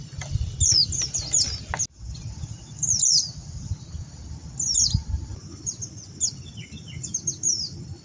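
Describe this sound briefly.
White-eyes (pleci) calling: short, thin, high chirps that sweep downward, repeated in quick irregular runs with short pauses between. A steady high buzz, like insects, runs underneath.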